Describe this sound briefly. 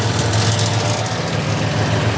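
Utility vehicle's engine running steadily as it drives along a dirt ranch trail.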